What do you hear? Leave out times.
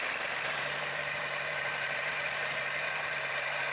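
Small crawler bulldozer's diesel engine working as it tows a boat on its trailer up a shingle beach, with a steady high-pitched whine over the engine.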